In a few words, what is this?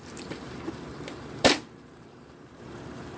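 frying steak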